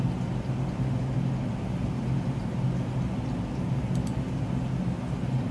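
A steady low hum over a faint hiss, with two faint clicks about four seconds in.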